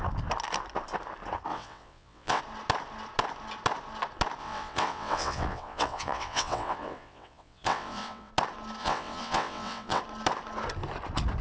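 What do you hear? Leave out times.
A CZ 75 SP-01 9mm pistol is fired rapidly at close range, in quick strings of pairs with short pauses between strings.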